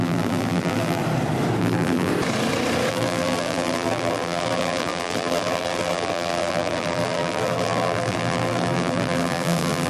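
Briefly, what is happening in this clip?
Several street stock race cars' engines running hard around a dirt oval, the pitch rising and falling again and again as cars go past and around the track.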